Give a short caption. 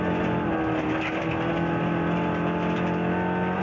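Rally car engine at high revs, heard inside the cabin.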